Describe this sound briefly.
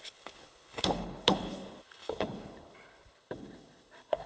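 Irregular wooden knocks and taps, about seven in all, as 4x4 wooden bottom rails are worked into place between newel posts. Each knock rings briefly in the big open room.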